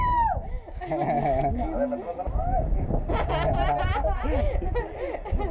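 A group of people shouting together on cue in one long, held yell that breaks off about half a second in. It is followed by several voices talking over one another.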